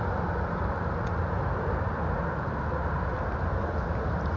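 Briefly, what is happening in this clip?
Steady outdoor background noise: a low rumble and hiss with no distinct events.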